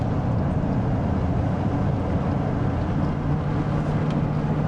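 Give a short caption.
Engine and tyre noise heard from inside a car's cabin while it drives at steady speed on a paved road: a continuous low hum.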